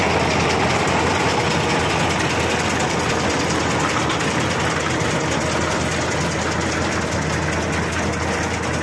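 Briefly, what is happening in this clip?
A tractor engine running steadily as it pulls a Krone Turbo 2800 self-loading forage wagon collecting cut grass. The sound is loudest as it passes close by and fades steadily as it drives away.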